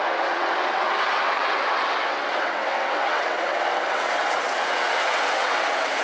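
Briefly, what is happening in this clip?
A pack of dirt-track modified race cars at speed, their V8 engines running hard together. The mixed engine pitches waver up and down as the drivers get on and off the throttle through the turns.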